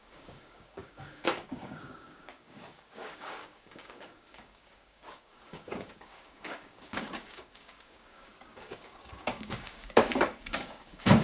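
Scattered knocks, clicks and scuffs of a person moving about a small room and handling things, with a sharp knock about one and a half seconds in and a louder run of knocks near the end.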